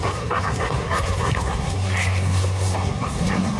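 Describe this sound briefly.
Dog panting close by, quick breaths over a steady low hum.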